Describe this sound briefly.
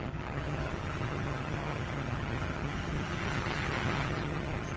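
Diesel truck engine running steadily on the road, a constant low hum with road noise.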